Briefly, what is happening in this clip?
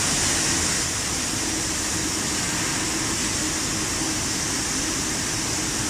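Tubular fabric heat-setting machine running.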